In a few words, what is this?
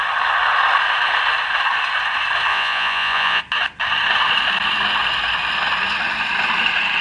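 model locomotive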